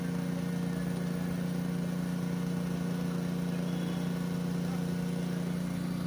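A small engine running steadily at a constant speed, a loud unbroken hum with one strong low tone.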